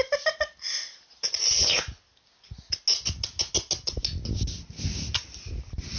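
A baby babbling and squealing in quick, short, high-pitched bursts, with a fast run of breathy pulses about three seconds in, like excited giggling.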